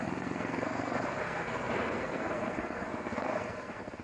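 Motorcycle engine running steadily, with a single sharp knock about three and a half seconds in.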